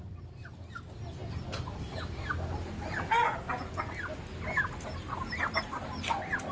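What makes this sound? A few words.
chicken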